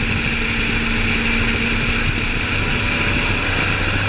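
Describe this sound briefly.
Turbocharged Corvette engines running at a steady cruise, alongside a constant rush of wind and road noise. The loudness stays even, with no hard full-throttle pull.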